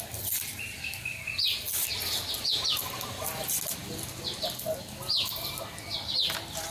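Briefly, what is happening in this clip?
Small knife clicking and scraping against garlic cloves as they are peeled.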